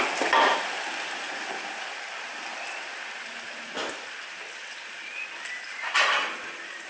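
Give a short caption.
Sugar-and-soy-glazed pork belly sizzling in a wok.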